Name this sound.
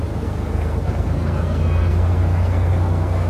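boat engine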